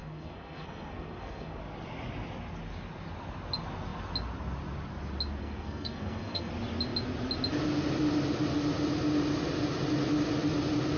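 MaxxAir MaxxFan roof vent fan running: after a few faint clicks, its motor hum rises in pitch over about two seconds and then holds steady with the rush of moving air, louder than before.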